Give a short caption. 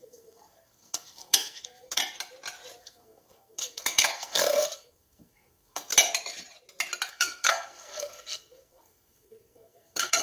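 A metal spoon scraping and clinking against a tin can and a stainless steel saucepan as canned diced potatoes are spooned out of the can into the pot. The clatter comes in several short, irregular bursts with brief pauses between.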